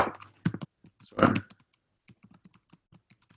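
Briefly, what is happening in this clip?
Typing on a computer keyboard.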